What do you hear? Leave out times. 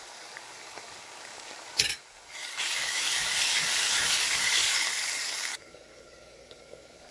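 Tomato and onion sauce sizzling steadily in a stainless steel saucepan.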